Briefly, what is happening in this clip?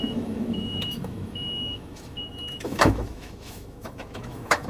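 The Toyota Hiace camper's power sliding door closing.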